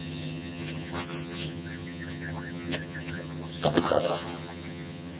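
Hooked snakehead splashing faintly at the water surface as it is reeled in on a baitcasting rod, with one sharp click about two and a half seconds in, over a steady low hum.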